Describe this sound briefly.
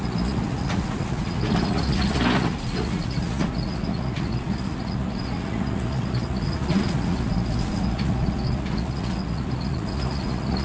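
City route bus driving along, heard from inside the cabin: a steady low engine drone and road noise, with a couple of short knocks or rattles.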